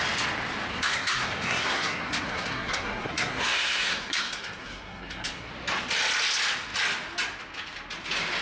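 Steel shipping-crate frame clanking and rattling in irregular knocks as it is handled and taken apart, over a steady low rumble of street traffic.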